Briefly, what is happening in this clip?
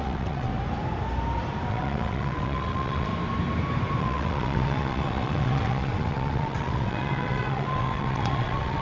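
A siren wailing slowly.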